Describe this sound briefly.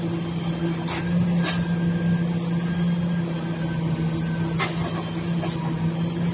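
Refuse collection truck running with a steady low hum.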